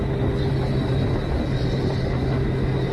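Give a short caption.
Suzuki GSX-R 1000's inline-four engine running under way at steady road speed, heard under heavy wind noise on the rider's microphone.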